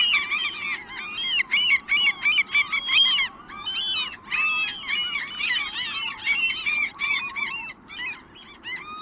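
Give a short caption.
A flock of gulls calling over one another in many overlapping cries, over a steady wash of sea noise.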